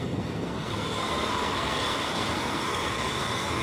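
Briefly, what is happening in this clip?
Diesel engine of a heavy Mitsubishi Fuso dump truck labouring up a steep grade at low speed, a steady deep drone with body and chassis rattle.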